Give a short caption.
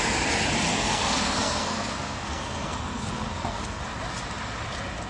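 A car driving past on wet asphalt.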